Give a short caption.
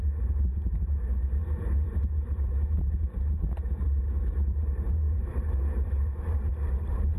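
Wind buffeting the microphone of a camera mounted on a road bike's handlebars at riding speed: a loud, steady low rumble with a rushing haze above it.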